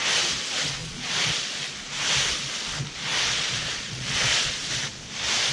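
Footsteps shuffling through dry fallen leaves, a rustling crunch about once a second.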